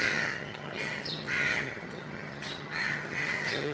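A bird's harsh calls, three of them about a second and a half apart.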